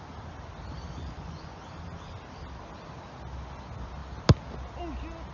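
A football kicked hard once: a single sharp thud about three-quarters of the way in. A few short pitched calls follow near the end.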